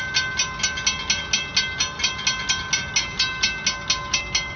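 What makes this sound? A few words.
crossing bell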